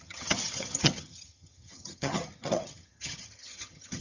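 Cardboard and crushed styrofoam packing being handled and scraped against plastic wrap, in short irregular rustles and scrapes, with one sharp knock about a second in.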